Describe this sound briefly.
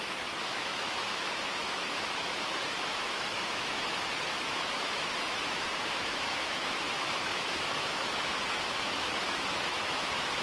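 Small rock waterfall spilling into a pond: a steady rush of falling water splashing over the rocks.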